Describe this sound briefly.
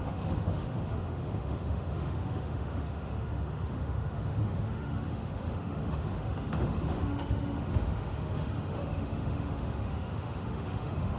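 Heavy diesel engines of Caterpillar 395 excavators and a haul truck running steadily under load, with scattered knocks of rock and steel as the buckets dig and dump.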